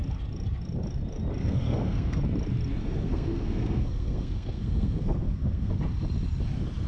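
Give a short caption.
Semi-truck engine running at low speed as the truck and trailer are manoeuvred, with irregular knocks and rattles.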